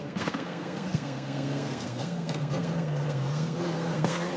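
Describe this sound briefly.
Rally cars passing one after another on a gravel stage, their engines revving hard, with the pitch rising and falling as they shift and back off.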